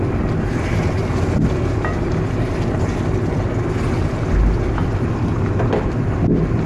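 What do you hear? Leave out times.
Egg curry simmering in a pan, a steady bubbling hiss, with a wooden spatula knocking against the pan several times as the eggs are stirred.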